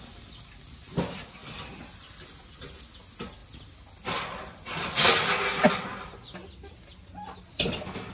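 A person eating a grilled turkey drumstick by hand: biting, tearing off the crisp skin and meat, and chewing, with short crackles and a louder stretch of tearing and rustling about four and a half to five and a half seconds in. A low hum of a voice starts near the end.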